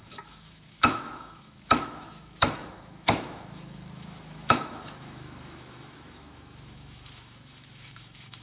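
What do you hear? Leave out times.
Cleaver chopping a cooked chicken into pieces on a thick round wooden chopping block.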